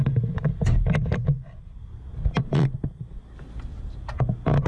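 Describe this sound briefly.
Irregular clicks, knocks and rubbing of hands and parts being handled close to the microphone.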